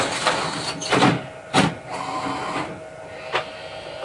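Large-format printer at work: a run of noise from the machine fades out in the first half second, then a few sharp clicks from its mechanism, two about a second apart and a smaller one near the end, over a faint steady whine.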